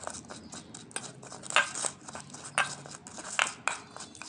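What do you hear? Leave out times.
Metal spoon stirring soaked, drained rice grains with ghee in a stainless steel bowl.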